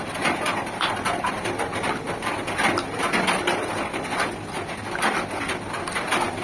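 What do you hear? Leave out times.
Wet chewing, smacking and sucking as beef curry is eaten off the bone by hand, with many small mouth clicks. Doves cooing in the background.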